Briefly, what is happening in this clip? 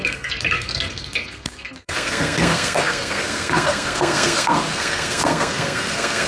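A kitchen knife chopping green onions on a bamboo cutting board.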